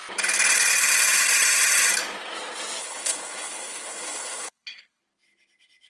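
Motor-driven wire wheel brushing metal parts: a loud, harsh scrubbing over a steady motor hum for about two seconds, then lighter steady brushing that cuts off suddenly about two-thirds of the way through. After that only a few faint light scrapes.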